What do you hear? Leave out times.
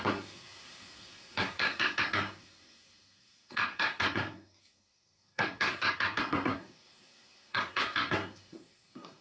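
Wooden mallet striking a carving gouge into a wood relief panel.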